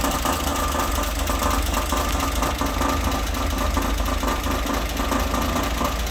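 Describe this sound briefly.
Chevrolet 235 inline-six idling steadily just after starting, with a rattle from the loose valve cover, whose bolts are out.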